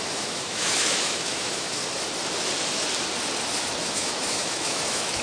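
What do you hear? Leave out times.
Tall grass rustling steadily against the camera as it moves through.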